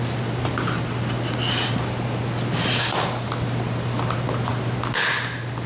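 Magpul CTR polymer rifle stock being handled and slid onto an AR's buffer tube: light plastic clatter and scraping, with two sharp clicks about three and five seconds in as the stock's latch catches on the tube.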